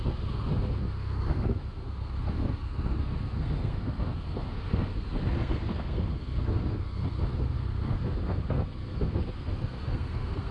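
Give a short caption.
BMW GS motorcycle running steadily at road speed, heard from the rider's position, with wind rushing and buffeting over the microphone.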